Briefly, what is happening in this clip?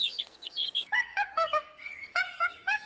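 A run of different animal calls one after another, mostly birds and fowl.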